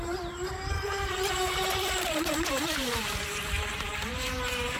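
Atomik Barbwire RC racing boat's brushless electric motor whining at speed as the boat runs across the water. Its pitch wavers a couple of seconds in, then falls as the throttle eases.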